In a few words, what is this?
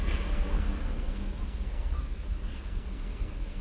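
birds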